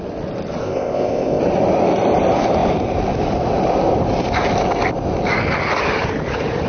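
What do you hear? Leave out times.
Inline skate wheels rolling over rough asphalt.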